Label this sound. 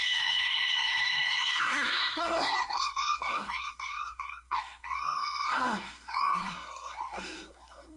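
woman laughing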